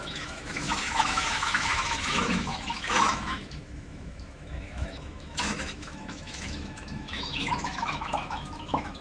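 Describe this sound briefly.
Milk pouring from plastic pouches into a large metal pot.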